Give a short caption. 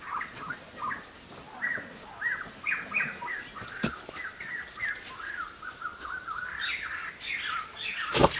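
Birds chirping over and over in short, quick calls.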